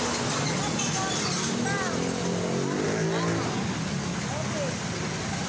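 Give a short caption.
Busy street ambience: road traffic engines running steadily, mixed with the chatter of passing people.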